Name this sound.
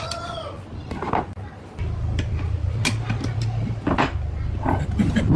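rooster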